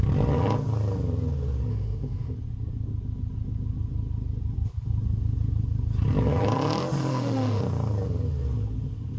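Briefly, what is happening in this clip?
2015 Subaru WRX STI's turbocharged 2.5-litre flat-four idling through an ETS Extreme non-resonated catback exhaust, a steady low rumble.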